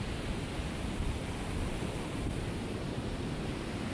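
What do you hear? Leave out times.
Steady wash of heavy surf breaking on the beach, with a rumble of wind on the microphone.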